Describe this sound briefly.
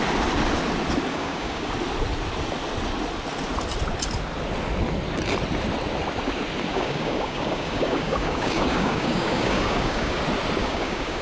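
Small waves lapping and breaking on a sandy shoreline, with wind rumbling on the microphone.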